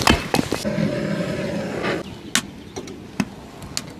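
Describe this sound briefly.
Firewood being chopped and split.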